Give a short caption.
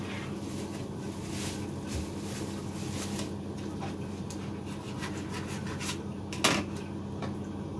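Kitchen work while cooking: a handful of sharp clicks and knocks from dishes and utensils being handled, spaced irregularly over a steady low hum.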